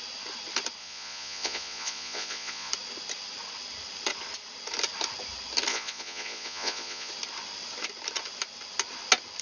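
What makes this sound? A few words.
pliers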